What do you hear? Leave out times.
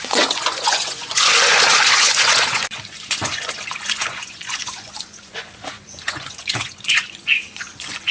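Herbs and vegetables being washed by hand in a plastic basin of water: splashing and sloshing, with dripping and trickling. Light clicks and knocks of handling come first.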